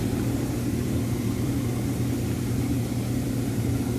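Steady low mechanical hum made of a few fixed low tones, unchanging throughout.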